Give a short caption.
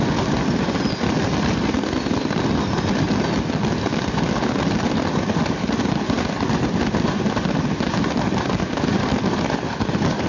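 A burning stock of fireworks going off uncontrolled: a dense, continuous barrage of bangs and crackling, with a few faint whistles from rockets.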